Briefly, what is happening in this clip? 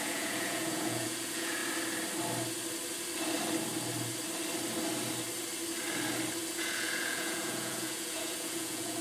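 Wood lathe running with a steady hum while a narrow chisel cuts down the thin tenon holding an elm egg, scraping on and off as the egg is parted from the chuck.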